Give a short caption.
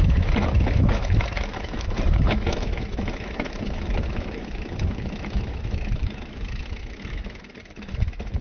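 Mountain bike (Scott Spark RC) descending a rough trail: an uneven, gusting wind rumble over the microphone, with tyre noise and scattered clicks and knocks from the bike rattling over the ground.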